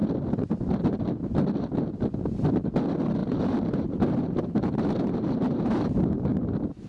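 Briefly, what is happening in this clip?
Strong wind buffeting the microphone in loud, gusty rumbles, with brief lulls.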